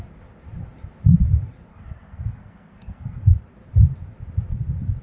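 Computer mouse clicking and scrolling: a few small sharp ticks spaced irregularly, with soft low thumps in between, the loudest about a second in.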